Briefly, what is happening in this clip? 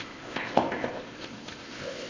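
Chicken karahi sizzling in a nonstick wok as a silicone spatula stirs it, the gravy being cooked down until dry.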